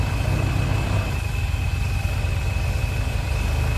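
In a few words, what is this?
pickup engine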